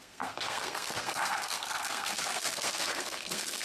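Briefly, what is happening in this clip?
Cardboard keyboard box being opened and its packaging handled: irregular rustling, scraping and light knocks of cardboard, and crinkling of the plastic bag around the keyboard.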